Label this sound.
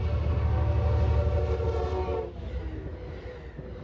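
train horn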